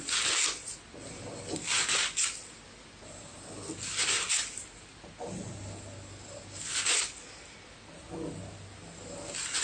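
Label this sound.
rustling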